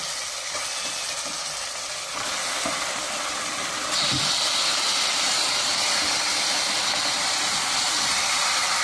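Chunks of raw porcupine meat frying in hot spiced oil in a steel pot, a steady sizzle. About halfway through the sizzle jumps louder and brighter as more raw meat goes into the hot pot.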